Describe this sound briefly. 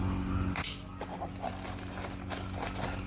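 Packaging being rummaged through by hand: crinkling plastic with scattered small clicks and knocks, over a steady low hum.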